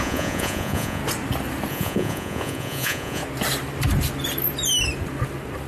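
Footsteps and handling noises as a door is opened by its knob: small clicks and knocks, a thump about four seconds in as the latch and door go, and a short high falling squeak just after.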